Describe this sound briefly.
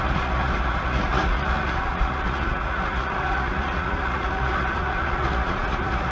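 Steady road noise of a car cruising at highway speed, heard from inside the cabin: tyre and wind rumble, with a faint steady high tone running through it.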